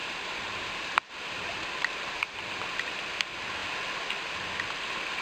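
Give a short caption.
Fast river water rushing steadily over rocks, with a few sharp clicks scattered through it.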